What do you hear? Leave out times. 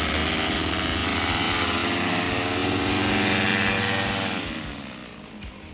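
Tandem paramotor's backpack engine and caged propeller running up to full power for a takeoff run.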